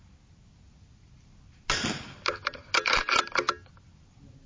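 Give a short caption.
.22 LR rifle shots on a benchrest firing line.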